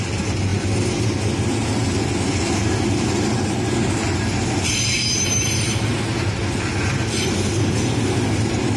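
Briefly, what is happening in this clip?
Odakyu 30000 series EXE Romancecar train passing over a level crossing.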